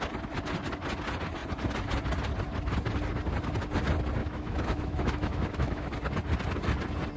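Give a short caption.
Motorcycle riding at a steady cruising speed: the engine gives a steady hum, largely covered by heavy, gusty wind rush on the microphone.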